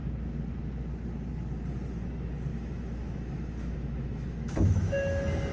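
Steady low hum of a stopped Yokohama subway 3000R-series car, then about four and a half seconds in its sliding doors open with a sudden loud knock followed by a short steady tone.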